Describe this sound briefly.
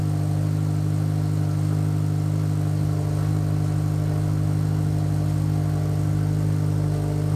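Turbocharged Subaru BRZ's 2.0-litre flat-four engine idling steadily just after start-up.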